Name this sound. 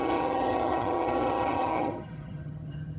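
freight train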